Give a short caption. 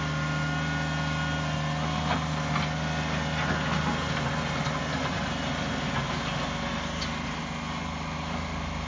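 Kubota BX25's three-cylinder diesel engine running steadily while the front loader works a gravel pile.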